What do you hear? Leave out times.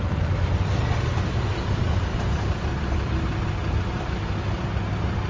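Steady low motor-vehicle rumble.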